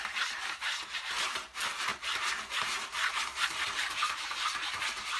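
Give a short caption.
A cat digging in a plastic litter box, its paws scraping the tray and scattering pellet litter in a rapid run of scratchy strokes.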